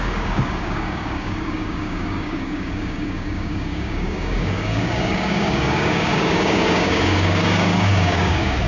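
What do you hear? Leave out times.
Subaru Legacy 2.5i's EJ25 flat-four engine being started, heard from inside the cabin.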